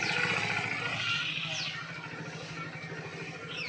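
Hero HF Deluxe BS6 single-cylinder motorcycle engine idling steadily, with a fast even exhaust pulse.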